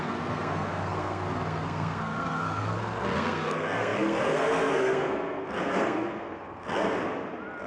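Grave Digger monster truck's supercharged V8 engine running, then revving up about three and a half seconds in as the truck drives off and launches over a dirt ramp. The revs fall back, then surge again sharply near the end.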